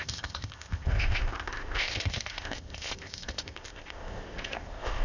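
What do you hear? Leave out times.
Car tyre rolling over and crushing hard plastic toys and a computer keyboard: repeated sharp cracks, snaps and crackling of breaking plastic, with gritty scraping on asphalt.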